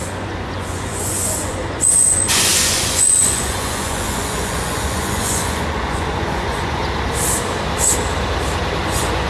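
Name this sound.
bus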